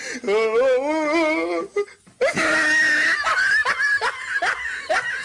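A person laughing hard in a high, warbling voice. After a short break about two seconds in comes a louder shrieking laugh, then shorter bursts of laughter.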